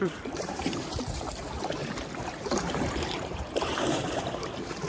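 Shallow river water running steadily around a small paddle boat.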